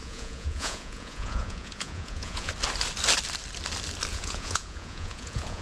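Wind rumbling on the microphone, with scattered rustling and crackling handling sounds, the loudest burst about three seconds in.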